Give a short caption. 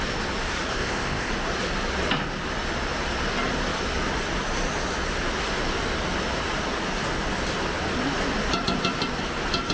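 Rain falling steadily, a dense even hiss.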